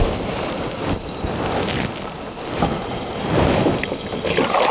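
Wind buffeting the microphone, with water sloshing and splashing in a plastic basin as hands are washed in it, busiest in the last second or so.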